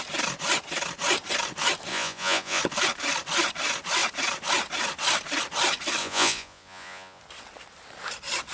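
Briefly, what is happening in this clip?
Wooden-framed bow saw cutting through a snow-covered log in fast, even back-and-forth strokes. It works in three runs, broken by two short pauses.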